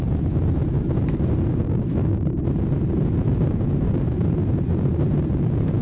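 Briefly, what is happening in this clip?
Boeing 777 takeoff roll heard from inside the passenger cabin: a steady, heavy rumble of the engines and the runway.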